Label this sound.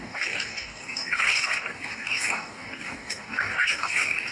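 water splashing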